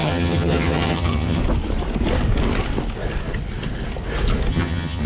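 Mountain bike rolling down a dirt forest trail: tyres running over the soil and the bike's chain and parts rattling over bumps, giving a steady rumble scattered with many small clicks and knocks.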